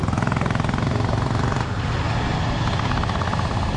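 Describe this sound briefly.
Motorcycle engine running steadily while riding, with wind noise on the rider's camera microphone.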